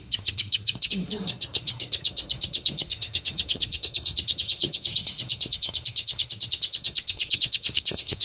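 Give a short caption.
Plain prinia giving its dry 'klik klik' call.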